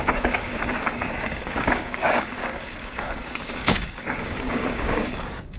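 Downhill mountain bike running fast over a dry dirt trail: tyre noise and a continuous rumble with frequent rattles and knocks from the bike over roots and bumps, one sharper knock about three and a half seconds in.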